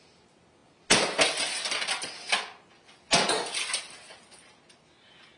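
A bat smashing into a flat-screen TV: two heavy blows about two seconds apart, each a sharp crash followed by about a second of crackling as the screen breaks.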